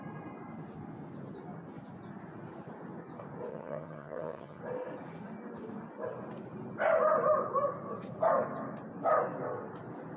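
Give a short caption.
A dog barking.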